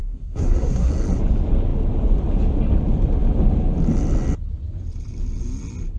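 A Russian sleeper train running, heard from inside the compartment: a loud rumbling rush that cuts in about half a second in and stops abruptly about four seconds later, with quieter rumble either side.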